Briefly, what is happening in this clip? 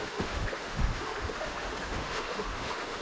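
Steady rush of a mountain stream, with scattered low thuds of footsteps on the bridge.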